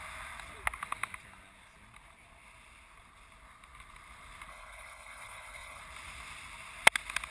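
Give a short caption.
Wind rushing over the microphone in paraglider flight.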